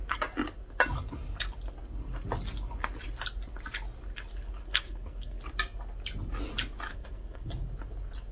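A person chewing a mouthful of curry rice, with irregular wet mouth clicks, and a metal spoon scraping and clinking in a stainless steel bowl as more is scooped up.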